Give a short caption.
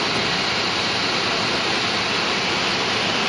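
Steady rush of a waterfall pouring over rocks, with a deep rumble underneath.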